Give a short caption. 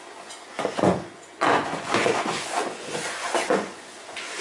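A series of separate knocks and clunks, with handling rustle between them, as objects are picked up and set down on a table.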